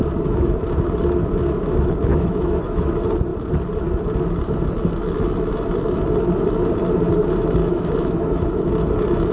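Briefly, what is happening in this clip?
Steady rush of wind on the microphone of a bicycle-mounted camera, mixed with road-bike tyre noise on asphalt, while riding.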